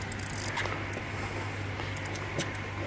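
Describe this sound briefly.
Near quiet: a low steady hum with a few faint, scattered ticks.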